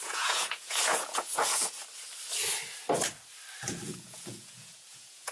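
Polyethylene vapor barrier sheet crinkling and rustling as it is handled and pressed against the wall over fibreglass insulation, with one sharp click about two and a half seconds in.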